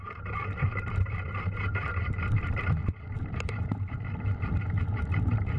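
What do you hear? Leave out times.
Mountain bike riding muddy, snowy single track, picked up by a GoPro camera: a steady low rumble of wind and tyre noise with frequent clicks and rattles from the bike over the rough trail.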